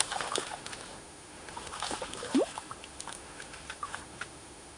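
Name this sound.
water splashing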